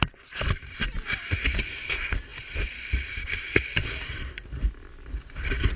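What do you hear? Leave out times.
Camera handling noise: irregular knocks, scrapes and rumble as the camera is carried and jostled about.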